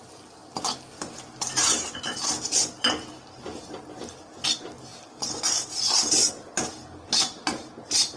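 Steel spatula scraping and knocking against a heavy-bottomed kadai in short, irregular strokes, stirring wheat flour into melted ghee to roast it.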